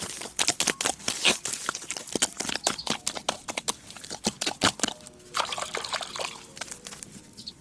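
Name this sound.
mud treading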